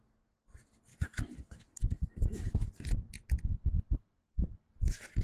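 Irregular rustling, scraping and knocking close to a microphone: handling noise with dull thuds among the rustles.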